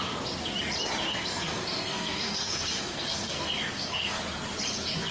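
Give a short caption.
Birds chirping, many short high chirps in quick succession.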